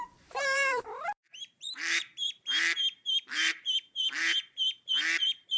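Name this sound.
duck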